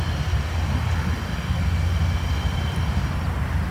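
Diesel freight locomotives approaching from a distance, a steady low rumble, with a faint high whine that fades out about three seconds in.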